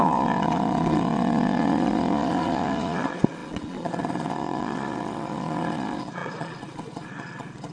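Small scooter engine running at a fairly steady pitch, then, after a sharp knock about three and a half seconds in, dropping to a quieter, uneven putter as the throttle comes off.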